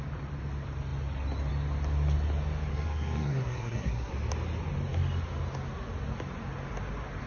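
Road traffic: cars driving past on the road, a steady low rumble that swells about one and a half seconds in and again around four and a half seconds in.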